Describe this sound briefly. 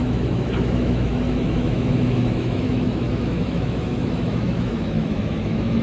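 Caterpillar 312D excavator's diesel engine running steadily while the machine is worked.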